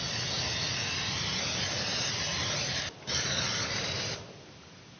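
Aerosol nonstick cooking spray hissing from the can: one long spray of about three seconds, a second shorter spray right after a brief pause, and a quick spurt near the end.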